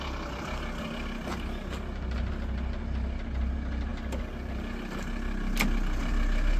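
Volkswagen Transporter TDI turbo-diesel engine idling steadily, growing louder near the end, with a few light clicks.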